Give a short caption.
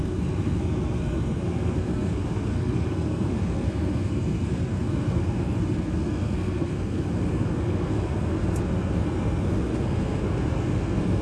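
Steady low rumble of cabin noise inside a Boeing 737 MAX 8 airliner on approach: its CFM LEAP-1B engines and the air rushing over the fuselage, heard through the cabin wall.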